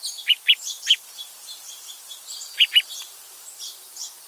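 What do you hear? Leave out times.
Small songbirds calling: short, sharp call notes, often in quick clusters of three to five, with fainter high, thin calls between them, over a steady hiss.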